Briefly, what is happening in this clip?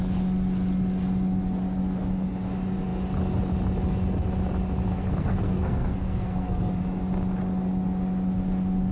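Small motorboat's engine running at a steady pitch while the boat moves along. Wind buffets the microphone and water rushes past the hull.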